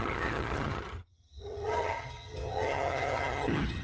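A sudden cut to silence, then a sustained horn-like tone at one steady pitch for about two seconds, followed by a low rumbling noise near the end.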